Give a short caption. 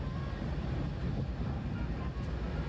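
Diesel passenger locomotive running alongside a platform with a steady low rumble and hum.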